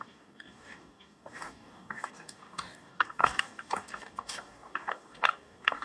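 Irregular crackling, scraping and clicking from a GoPro camera hung on a backpack, rubbing and knocking against the pack and gear with each step as the wearer walks.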